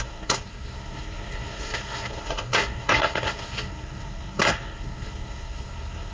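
A few sharp knocks and clicks: one a little under three seconds in, a quick run of three just after, and one more about a second and a half later, over a faint steady low hum.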